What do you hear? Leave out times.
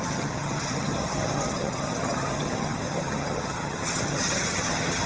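Steady rushing outdoor background noise.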